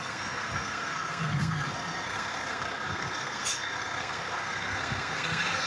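Diesel engine of a red tri-axle dump truck running as it drives through a turn, with a louder low surge about one and a half seconds in.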